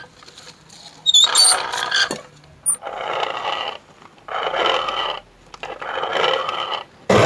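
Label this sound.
coffee grinder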